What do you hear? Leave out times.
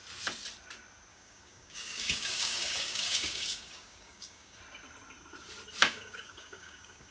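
Chef's knife slicing a red onion on a plastic cutting board.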